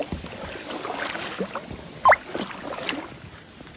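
Paddle strokes and water sloshing around a stand-up paddleboard, with one short, sharply rising squeak about two seconds in that is the loudest sound.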